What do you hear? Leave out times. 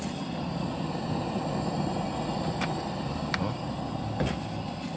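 Propane camp-stove burner running with a steady low rush under a skillet of heating oil.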